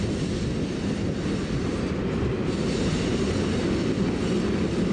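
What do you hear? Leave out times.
Freight train cars rolling past: a steady rumble of steel wheels on rail.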